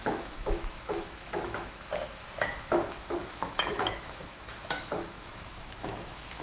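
Yangzhou fried rice being stir-fried in a pan with a wooden spatula: irregular scrapes and tosses about once or twice a second over a faint sizzle.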